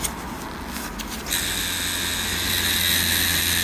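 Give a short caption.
Tattoo machine with a cartridge needle buzzing steadily as it packs colour into skin.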